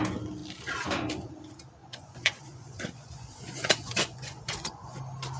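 A few light, irregular clicks and taps of handling small tools or equipment, with a low steady hum coming in past the middle.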